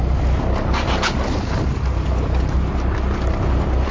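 Wind buffeting the microphone on an offshore fishing boat, over the low steady drone of the boat's engine.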